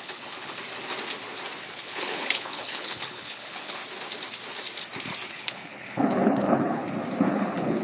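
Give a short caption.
Steady rain falling, with fine pattering drops.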